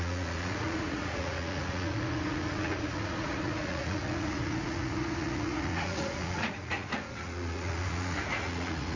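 Heavy diesel engine and hydraulics of a Komatsu PC200 excavator running steadily as it lifts logs onto a dumper truck: a low hum with a steady whine above it that wavers slightly. There are a few short knocks about six and a half seconds in.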